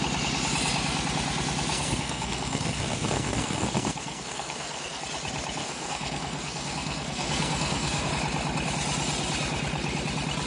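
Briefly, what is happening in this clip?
Homemade bandsaw sawmill running under its engine, the blade cutting lengthwise through an old teak log. It runs steadily.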